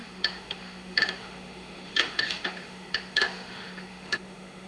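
A spoon stirring in a ceramic mug, clinking against its sides in irregular sharp, ringing clinks that stop about three and a half seconds in. A steady low hum runs underneath.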